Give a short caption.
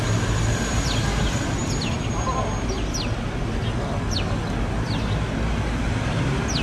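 Steady road-traffic rumble, with scattered short, high, falling bird chirps.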